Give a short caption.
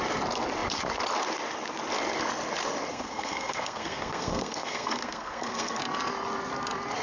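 Specialized Levo electric mountain bike ridden along a dirt singletrack: tyres rolling over the dirt with frequent sharp knocks and rattles from the bike over bumps and roots, over a wavering whine from the pedal-assist motor.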